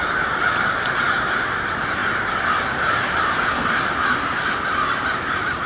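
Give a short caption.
A huge flock of American crows cawing overhead, a steady dense din of overlapping calls with no break.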